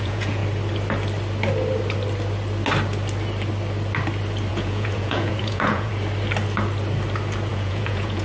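A ladle stirring sliced pork in a stainless mesh strainer sunk in hot broth: wet squishing of meat and liquid, with about eight light knocks and clinks of ladle and strainer against the steel pot, the loudest a little past halfway. A steady low hum runs underneath.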